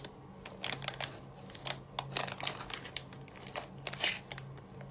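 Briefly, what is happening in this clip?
Clear plastic wrappers of packaged hotel amenities (toothbrushes, razors, towels) crinkling and rustling as fingers handle them, in short irregular crackles.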